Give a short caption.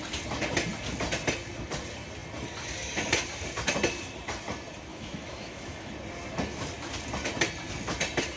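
LHB passenger coaches rolling past close by: a steady rumble of wheels on rail.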